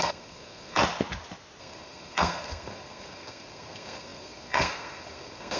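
Axe splitting firewood on a chopping block: four sharp chops a second or two apart, the second followed by a couple of lighter knocks.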